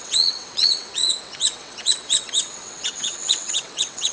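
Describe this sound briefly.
Hairy woodpecker nestlings begging from inside the nest cavity.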